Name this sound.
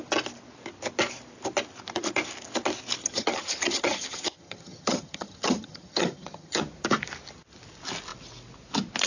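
slime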